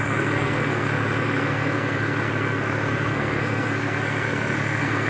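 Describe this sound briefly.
Massey Ferguson 260 tractor's diesel engine running steadily while driving a tubewell pump.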